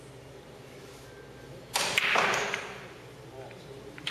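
Pool break shot: about two seconds in, the cue ball hits the racked balls with a loud crack, followed by about a second of balls clacking together as they scatter across the table, and a lighter click near the end.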